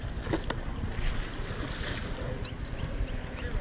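Wind buffeting the microphone, a steady low rumble, with two sharp clicks about half a second in.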